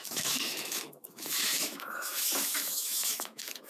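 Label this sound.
packaging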